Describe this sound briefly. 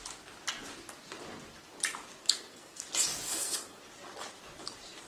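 Close-miked mouth sounds of eating pork and rice by hand.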